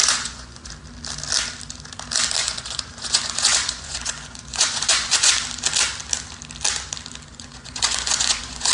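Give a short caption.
A plastic 3x3 puzzle cube being turned rapidly by hand: an uneven run of quick clicks and clacks from the layers as they twist.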